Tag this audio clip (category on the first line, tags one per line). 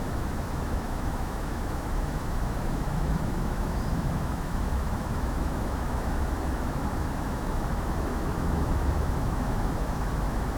Soundscapes > Nature
phenological-recording
weather-data
raspberry-pi
soundscape
sound-installation
alice-holt-forest
data-to-sound
artistic-intervention
modified-soundscape